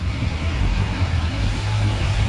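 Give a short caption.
Road traffic on a wet, slushy city street: cars running and their tyres on wet asphalt.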